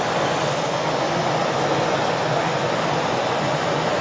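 Steady, even rushing noise of gas burners in a hot-glass studio (a glowing glory hole and a hand torch flame), with a low steady hum beneath.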